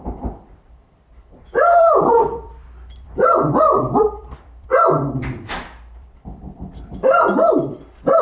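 A dog barking from under a blanket: about six short barks, some in quick pairs, starting about a second in.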